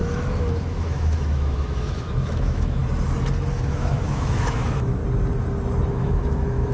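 Steady engine and road noise inside a moving car's cabin: a low rumble with a faint steady hum. The hiss above it thins out about five seconds in.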